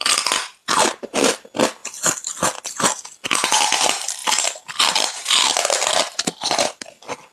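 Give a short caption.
Hard ice being bitten and chewed close to the microphone.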